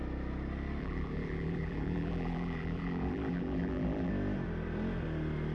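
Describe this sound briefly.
ATV engine revving hard through a deep mud hole, its pitch swinging up and down.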